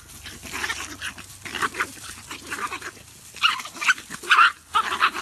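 Two puppies play-fighting, giving high yelps and growls in short, irregular bursts that grow louder in the second half.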